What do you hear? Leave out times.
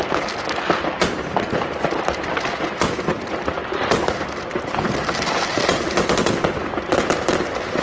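Fireworks going off all around: a continuous, irregular barrage of bangs with crackling between them, many overlapping.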